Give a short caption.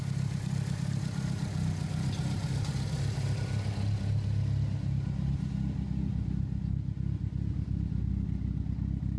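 Holset HX35-turbocharged Mitsubishi 4G63 inline-four idling steadily with a choppy lope from Crower 272 camshafts.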